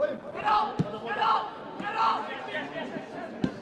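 Shouted calls on a football pitch, three short shouts, with two thuds of the ball being kicked, about a second in and near the end.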